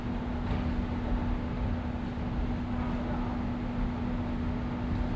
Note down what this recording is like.
An der U- Bahnhaltestelle Essen Rathaus. Einfahrt und Abfahrt eines Zuges. Projekt - Stadtklang//: Hörorte - topographic field recordings and social ambiences